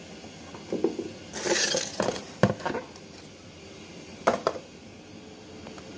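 Cut pieces of corn on the cob being handled in a plastic colander at the kitchen sink: a short rustling burst, then a few sharp knocks and clatters.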